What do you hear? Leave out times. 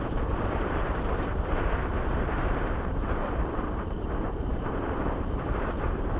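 Rushing wind buffeting the microphone in flight under a paraglider, steady and loud.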